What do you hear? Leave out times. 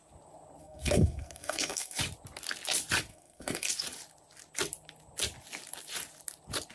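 Hands kneading, poking and stretching a thick slime, giving irregular sticky clicks and pops as air pockets squeeze out.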